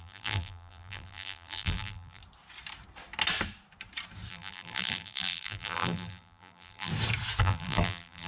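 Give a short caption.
Plastic housing of a Totally Integrated Power Module (TIPM) being handled and slid back together over its pins: irregular clicks and knocks of hard plastic, with a couple of longer scrapes.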